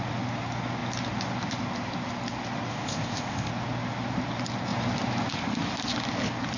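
Light, irregular clicks and taps of a plastic floss pick being batted and scraped across a hard tile floor by a kitten's paws, in small clusters, over a steady low hum.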